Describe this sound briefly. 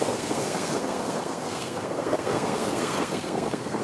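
Wind and sea water rushing around a Swan 57 sailing yacht under way, with wind buffeting the microphone.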